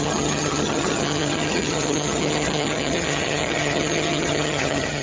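A car's engine running steadily, heard from under the car, whose drive axle is broken. The sound fades near the end.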